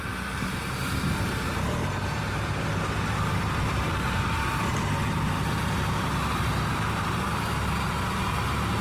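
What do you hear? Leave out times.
Engines of rice harvest machinery, Kubota combine harvesters and tracked rice carriers, running steadily.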